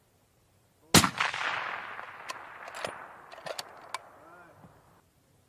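A single shot from a suppressed sniper rifle about half a second in, followed by a long echo that dies away over about four seconds. Several sharp clicks sound during the echo.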